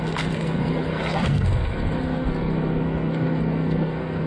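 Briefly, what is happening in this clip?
Kayak paddling: a double-bladed paddle dipping and lifting, with a few short splashes and drips of water off the blades, over a steady low hum.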